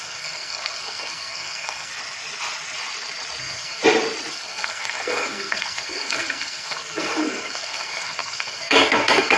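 Metal spoon stirring and scraping pork curry in an aluminium pan, soft and now and then. About eight and a half seconds in comes a loud burst of rapid scraping and knocking against the pan.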